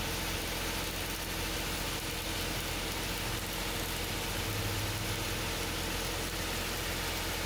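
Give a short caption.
Arc-welding electrode crackling and hissing on a steel pipe joint over a steady engine hum.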